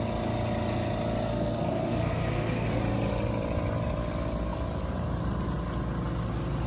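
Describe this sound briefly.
Small outboard motor on a panga running steadily under way, with water and wind noise.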